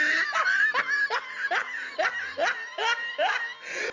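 A group of people laughing loudly, with quick repeated peals of laughter about three a second.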